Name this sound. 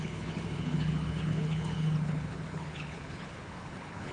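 engine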